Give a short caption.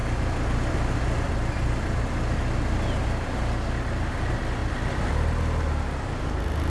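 Porsche 944's four-cylinder engine and road noise heard from inside the cabin while driving slowly in town traffic.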